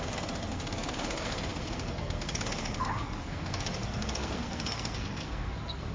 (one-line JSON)
{"title": "Ln., Guangfu S. Rd., Da’an Dist. - Construction Sound", "date": "2011-06-16 15:49:00", "description": "Construction Sound, traffic sound\nZoom H4n + Rode NT4", "latitude": "25.04", "longitude": "121.56", "altitude": "14", "timezone": "Asia/Taipei"}